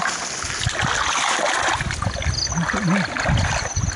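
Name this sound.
water splashing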